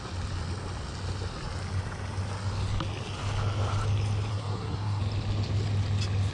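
Low, steady rumble of wind buffeting the camera microphone, under a soft hiss, with a single sharp click about three seconds in.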